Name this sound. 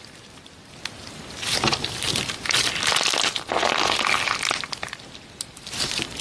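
slime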